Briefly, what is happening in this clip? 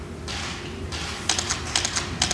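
Several short runs of rapid, sharp clicks.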